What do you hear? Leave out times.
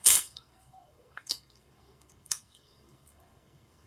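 A metal spoon on a ceramic plate while eating.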